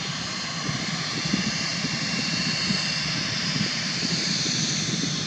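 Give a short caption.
Airbus A320-family airliner's twin jet engines running as it taxis along the runway.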